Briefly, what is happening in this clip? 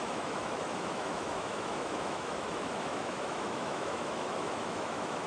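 Shallow rocky river rushing over boulders in small white-water rapids, a steady, even sound of running water.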